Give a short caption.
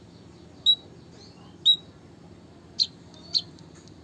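White-headed munia singing.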